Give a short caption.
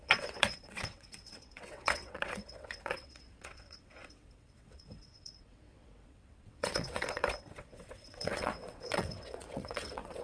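Plastic balls rolling and clattering around the circular tracks of a three-tier cat track toy as a cat bats at them: runs of rapid rattling clicks in several bursts with short pauses between.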